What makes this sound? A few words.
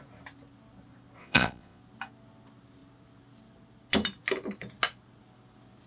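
frying pan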